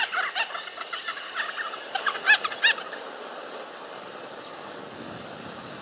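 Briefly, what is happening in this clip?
Babblers chattering.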